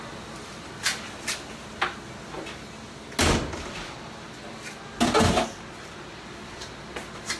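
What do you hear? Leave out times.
Knocks and clanks of an oven door and a metal roasting tray as cooked pork is taken out of a kitchen oven: a string of separate sharp knocks.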